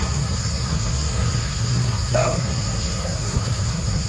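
Steady insect chorus, a constant high buzz on two pitches, over a low rumble. A short falling chirp comes about halfway through, and a fainter one a second later.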